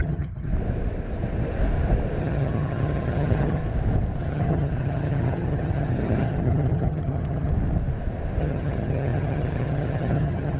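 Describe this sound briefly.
Airflow from a paraglider in flight buffeting the camera microphone: loud, steady wind noise, deepest in the low end.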